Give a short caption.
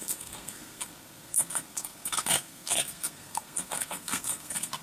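A Jack Russell terrier crunching dry kibble, with scattered sharp crunches.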